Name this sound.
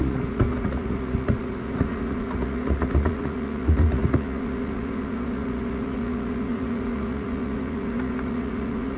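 keyboard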